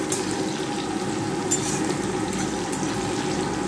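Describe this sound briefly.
Chopped tomato and fried onions sizzling in hot mustard oil in a wok, stirred with a spatula that scrapes the pan now and then.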